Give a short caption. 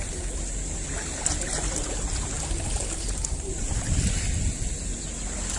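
Wind noise on the microphone over a calm sea, with a faint steady high-pitched whine and a few faint clicks.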